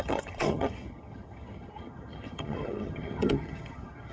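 Several sharp latch clicks and clanks in the first second, then another clank about three and a half seconds in, as a slide-out storage tray on an RV is unlatched and pulled out and a portable flat-top griddle's metal lid is opened.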